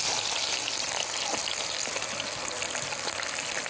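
Hot oil sizzling in a frying pan as a skin-on stuffed chicken roll browns in it, a steady hiss with many scattered sharp pops.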